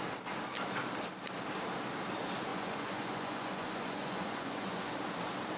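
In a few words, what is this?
chirping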